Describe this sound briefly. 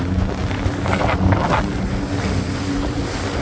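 Jet ski engine running on the water.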